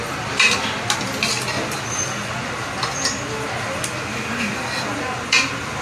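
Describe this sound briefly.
A long metal ladle stirring chicken pieces and ginger-garlic paste in hot oil in an aluminium pot, knocking against the pot in a few sharp clanks.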